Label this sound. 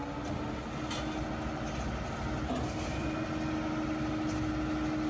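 garbage truck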